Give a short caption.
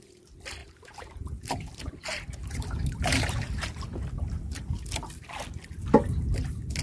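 Water sloshing and lapping against the hull of a small outrigger boat, with gusts of wind on the microphone that swell and fade.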